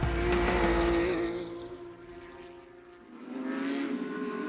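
Engines of Porsche 992 GT3 Cup race cars (flat-six) running at high revs: one car's note fades away over the first two to three seconds, then another car's engine grows louder as it approaches near the end.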